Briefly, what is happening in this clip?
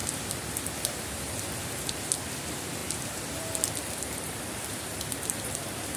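Steady rain falling on a wet concrete path and garden plants, with scattered sharp drip ticks close by.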